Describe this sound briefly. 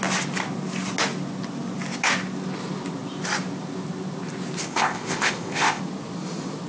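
Scattered clicks, taps and rustles close by, as a hand-held phone is moved around, over a faint steady low hum.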